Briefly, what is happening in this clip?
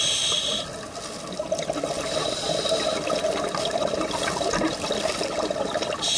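Scuba diver breathing through a regulator underwater.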